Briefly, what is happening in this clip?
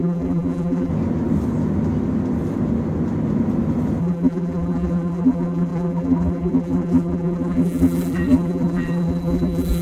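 Inside a 2015 Inekon 121 Trio streetcar standing still: a steady low hum from its onboard equipment and ventilation.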